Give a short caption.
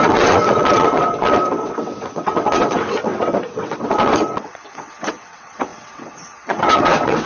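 Ransomes, Sims & Jefferies steam traction engine: a steady hiss of steam with a thin steady tone and scattered clanks and knocks.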